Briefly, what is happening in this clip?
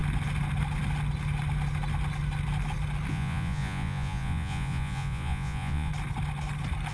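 Savage Classic ultralight's engine and propeller running steadily at low power, a constant droning hum.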